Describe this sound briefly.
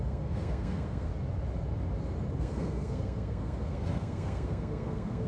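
Montreal Métro maintenance vehicle running along the track through the station, a steady heavy rumble.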